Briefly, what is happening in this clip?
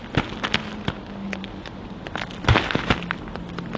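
Lumps of clay being crumbled apart by hand and dropping onto a pile of clods on a tarp: an irregular scatter of sharp cracks and knocks.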